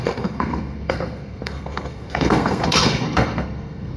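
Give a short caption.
Plastic engine cover of a Toyota Corolla being unbolted by hand and lifted off the engine.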